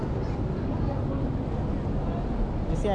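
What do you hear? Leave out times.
Busy city street ambience: a steady low rumble of traffic, with passersby's voices heard now and then.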